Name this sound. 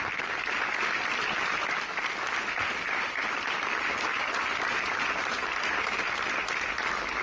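applause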